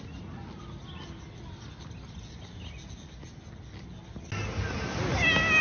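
A cat meows once near the end, a single drawn-out call falling slightly in pitch. Before it there is only faint outdoor background.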